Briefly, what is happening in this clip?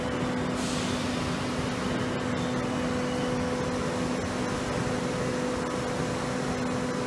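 Concrete block-making plant machinery running with a steady hum over an even mechanical noise, with no distinct strokes or impacts.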